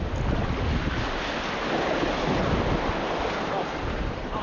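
Sea waves washing in and splashing between the granite boulders of a jetty, with wind rumbling on the microphone.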